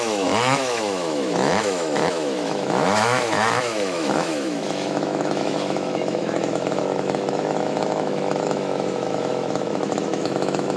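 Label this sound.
chainsaw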